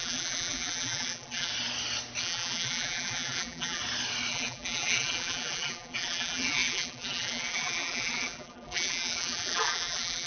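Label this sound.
spray can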